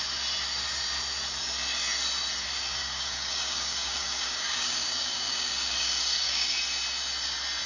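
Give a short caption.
Circular saw running through a sheet of plywood, a steady loud cut with a high motor whine.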